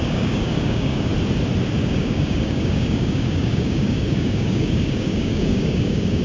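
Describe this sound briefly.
Ocean surf washing steadily on a sandy beach, mixed with wind rumbling on the microphone; a continuous, even noise with no breaks.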